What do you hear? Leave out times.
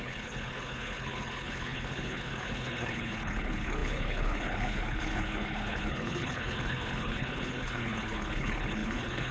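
New Holland tractor's diesel engine running, heard from inside the cab while the front loader lifts and moves a round hay bale, with a whine that rises and falls in pitch again and again.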